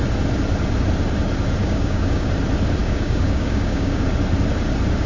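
Semi-truck's diesel engine running with a steady low rumble, heard from inside the cab.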